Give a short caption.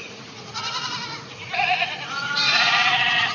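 A flock of goats and sheep bleating, many quavering calls one after another and overlapping, faint.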